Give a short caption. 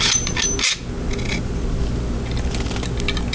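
Threaded metal parts of a Korbanth Parks K4 lightsaber hilt being screwed together by hand.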